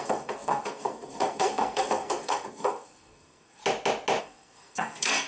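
A spoon stirring green juice in a plastic jug: a quick run of knocks and scrapes for about three seconds, then after a short pause a few separate taps, the loudest near the end.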